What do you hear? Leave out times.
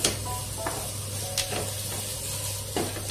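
A spatula scrapes and knocks against a black kadai with irregular clicks, stirring a thick chilli mixture frying in oil, over a light sizzle.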